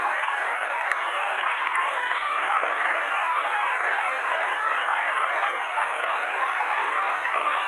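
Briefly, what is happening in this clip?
Shallow mountain stream running steadily over stones, a constant rushing and gurgling of water.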